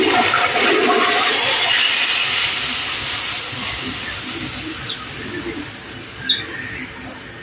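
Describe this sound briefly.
Mint-infused oil poured from a small pan into a pot of yogurt soup, splashing and hissing on the surface.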